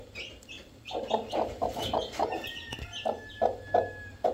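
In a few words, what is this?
chicken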